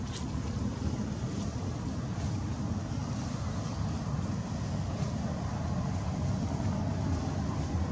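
Wind buffeting an outdoor microphone: a steady low rumble with a hiss above it.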